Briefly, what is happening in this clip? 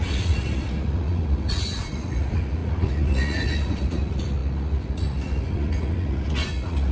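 Freight train hopper cars rolling past at close range: a steady low rumble of wheels on the rails.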